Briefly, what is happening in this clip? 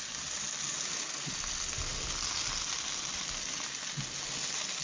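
Sea scallops searing in hot oil in a frying pan, a steady sizzle.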